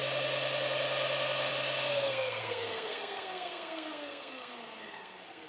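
Electric Motion Escape electric trials bike running at full power with its rear wheel spinning free in the air and traction control off: a loud electric motor whine that holds at top speed for about two seconds, then falls steadily as the wheel spins down.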